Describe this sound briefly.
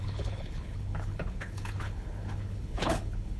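Light taps and clicks of hand tools and engine parts being handled on a workbench.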